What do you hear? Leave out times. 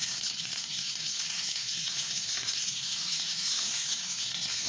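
Mutton pieces and garlic cloves sizzling steadily in butter in a nonstick frying pan, with scattered crackles. Metal tongs click against the pan as the pieces are turned.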